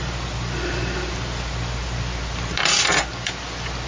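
A short cluster of light metallic clicks and clinks near the end, then one more click, as the partly disassembled compact camera and its small parts are handled on a metal work surface, over a low steady hum.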